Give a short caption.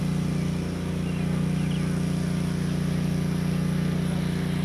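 An engine running steadily at an unchanging speed, a constant low hum that holds throughout.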